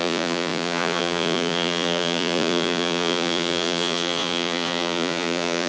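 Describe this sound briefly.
Steady outdoor background noise: an even rush with no distinct events, and a faint steady high hum above it.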